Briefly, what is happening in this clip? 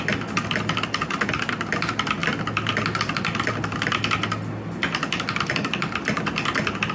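Continuous fast typing on an Akko 3087 mechanical keyboard with stock, unmodified Akko Pink linear switches.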